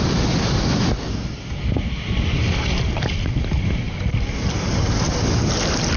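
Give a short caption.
Ocean surf breaking and foaming around and over a camera at water level: a steady loud rush of water with a few sharp splashes, and wind buffeting the microphone.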